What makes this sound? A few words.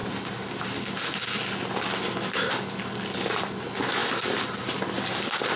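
paper tearing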